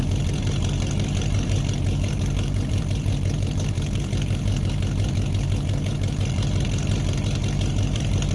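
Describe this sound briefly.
Muscle car engine idling steadily in a large room, an even low-pitched running with no revving.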